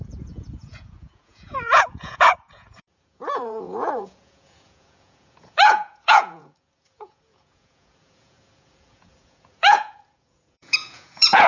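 Cavalier King Charles Spaniels barking: a pair of sharp barks, a brief wavering howl, another pair of barks, then a single bark and a busier run of barking near the end.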